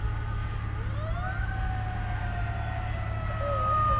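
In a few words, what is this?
siren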